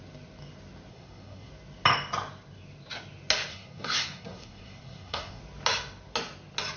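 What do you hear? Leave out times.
A metal spoon stirring vegetables in a stainless steel frying pan, clinking against the pan in a quick run of sharp knocks.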